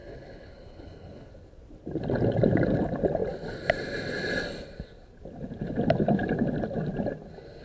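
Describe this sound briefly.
A scuba diver breathing through a regulator underwater.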